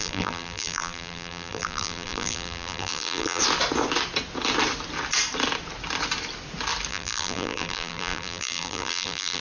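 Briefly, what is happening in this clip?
Close-miked eating of spicy crab chunks by hand.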